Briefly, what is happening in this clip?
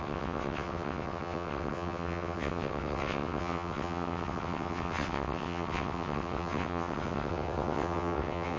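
Hail and rain pelting the ground and nearby surfaces: a dense rushing noise sprinkled with many sharp hailstone hits.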